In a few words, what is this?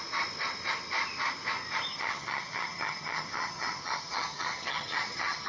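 model locomotive sound decoder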